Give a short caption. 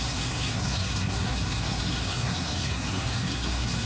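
A slab of pork belly deep-frying in a wok of hot oil, sizzling steadily with fine crackling.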